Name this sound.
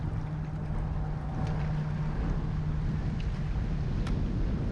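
motor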